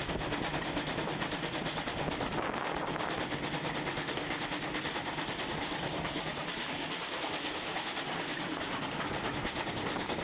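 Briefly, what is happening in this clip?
Steam tank locomotive hauling the train, its exhaust beats mixed with the wheels running over the rails, heard steadily and loudly from an open carriage window.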